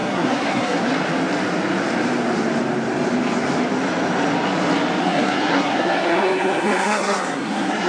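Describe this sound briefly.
A field of winged dirt-track sprint cars racing, their V8 engines running at full throttle in a constant layered drone that rises and falls in pitch as drivers get on and off the throttle through the turns.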